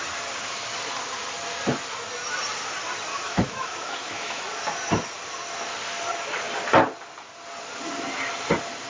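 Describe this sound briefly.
Plastic push clips being pressed into the underside of a car bonnet to fix a felt hood insulation liner.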